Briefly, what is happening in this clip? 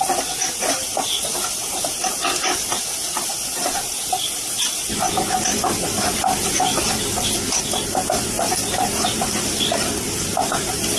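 Wooden spatula stirring and scraping chopped onions and chilli powder in a nonstick frying pan, with irregular knocks of the spatula against the pan over a faint sizzle of the onions frying in oil.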